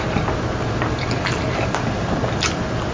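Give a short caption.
A person biting into and chewing a sub sandwich.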